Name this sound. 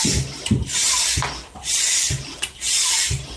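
balloon pump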